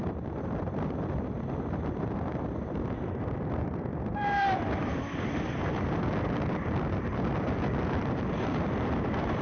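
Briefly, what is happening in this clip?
Running noise and wind of a moving train heard from its open door.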